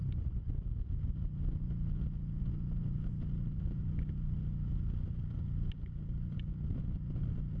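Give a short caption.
A 2013 Harley-Davidson V-Rod Muscle's liquid-cooled V-twin running steadily at cruising speed, heard from the rider's seat with wind rushing over the microphone.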